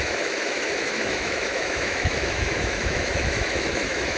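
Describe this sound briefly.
Shallow river running over stones, a steady rushing hiss, with wind buffeting the microphone in uneven low rumbles.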